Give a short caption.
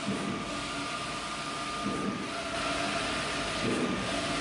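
Wide-format inkjet printer printing a vinyl banner.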